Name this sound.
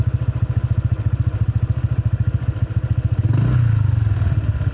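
motorcycle engine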